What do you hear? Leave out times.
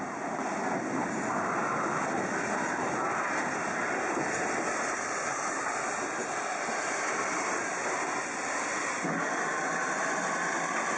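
Steam locomotive hissing steadily as it vents steam beside the platform, a continuous loud rush of noise.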